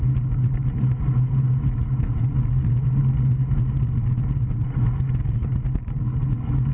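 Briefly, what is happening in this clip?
Steady wind and road noise picked up by a Garmin VIRB action camera's microphone on a moving road bike.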